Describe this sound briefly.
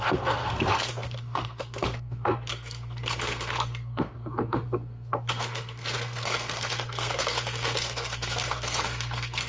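Plastic granola bag crinkling as it is opened and handled, with granola clusters poured from it into a glass bottle in runs of crackling and clicks.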